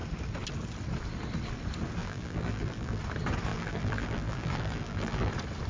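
Wind buffeting the microphone with a steady low rumble, and faint footsteps on pavement as the camera-wearer walks.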